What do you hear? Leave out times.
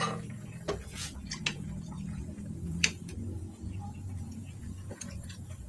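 Squid adobo simmering in its ink sauce in a metal pan, with steady small ticking pops, while a wooden spoon stirs it.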